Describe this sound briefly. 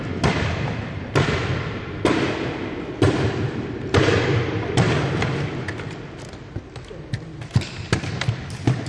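Jumping stilts (powerbocks) bouncing on a sports hall floor.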